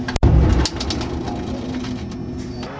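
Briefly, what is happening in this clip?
Steady machine hum.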